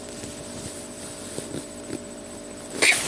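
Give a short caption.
A steady low hum.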